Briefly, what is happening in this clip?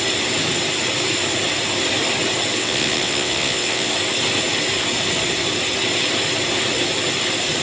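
Steady drone of industrial machinery running: a constant hum with several held tones over a hiss.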